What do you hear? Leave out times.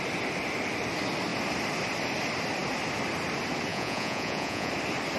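Fast, turbulent floodwater rushing over a concrete weir and through its openings: a steady, loud rush of white water.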